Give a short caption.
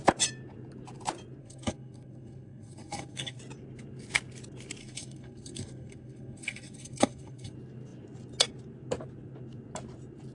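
Cleaver slicing a red bell pepper on a wooden cutting board.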